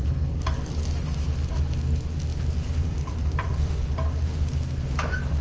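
Beaten egg sizzling in a frying pan as a tamagoyaki omelette is worked and rolled with chopsticks, with a few light clicks of the chopsticks against the pan.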